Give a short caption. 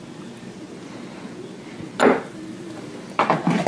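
Hands handling small objects on a wooden desk.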